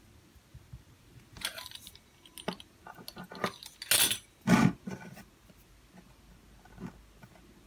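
Handling noises on a kitchen worktop: a run of light clicks and rustles, with two sharper clatters about three and a half and four and a half seconds in.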